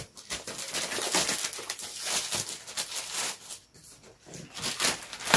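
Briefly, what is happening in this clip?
Plastic shrink-wrap being torn and pulled off a cardboard box, crinkling and crackling.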